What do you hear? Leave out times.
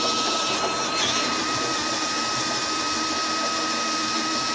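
Cordless Milwaukee M18 drill driving a hole saw into a wooden beam.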